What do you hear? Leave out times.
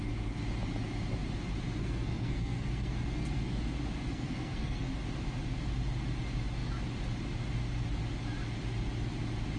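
Steady low rumble and hum inside a Boeing 787 Dreamliner's passenger cabin, from the engines and air conditioning.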